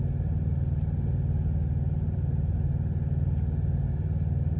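A semi-truck's diesel engine idling, a steady deep hum heard inside the cab. A couple of faint clicks come from metal tongs in a frying pan.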